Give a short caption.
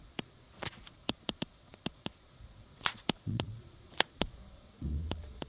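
Stylus tapping and scratching on a tablet screen while handwriting notes.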